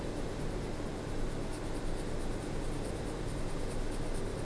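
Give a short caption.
Graphite pencil scratching on drawing paper in continuous shading strokes, over a steady low hum.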